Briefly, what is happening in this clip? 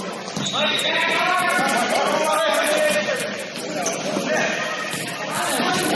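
Futsal players' shouted calls echoing in a large gym during play.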